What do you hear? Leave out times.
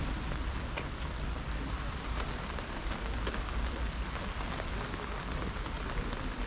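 Steady rain falling, an even patter with a few sharper drop hits standing out, over a low rumble underneath.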